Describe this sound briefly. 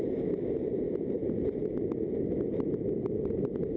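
A car driving steadily along a lane, heard as a loud, steady, muffled rumble of wind and road noise from a camera mounted outside on the bonnet.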